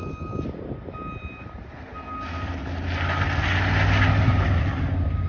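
A vehicle's reversing alarm beeping steadily about once a second. From about two and a half to five seconds in, a heavy vehicle passes close by, its engine and tyres on the slushy road growing loud, then fading, with a few low thumps near the end.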